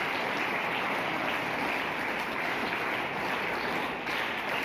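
A hall full of seated schoolchildren clapping steadily: applause at the end of a speech.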